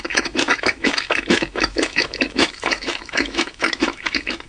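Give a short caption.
Crisp crunching and chewing of Kyochon Honey Combo honey-glazed fried chicken close to the microphone: rapid crackles of the crust with each bite.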